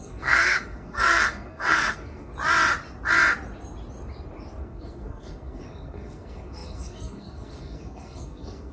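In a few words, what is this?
crow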